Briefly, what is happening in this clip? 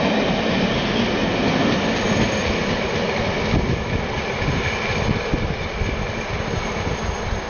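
Passenger coaches of a charter train passing at speed close by, with a steady rolling noise from the wheels on the rails.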